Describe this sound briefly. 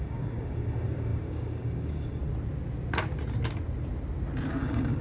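Steady low outdoor rumble of city background noise, starting a moment in.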